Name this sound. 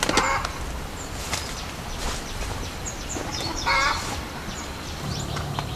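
poultry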